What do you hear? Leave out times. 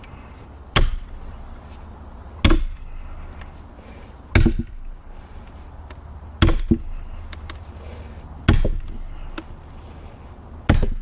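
Sledgehammer driving a steel splitting wedge into a log round.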